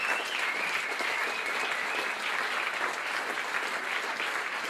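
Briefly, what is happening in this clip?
Theatre audience applauding with steady dense clapping.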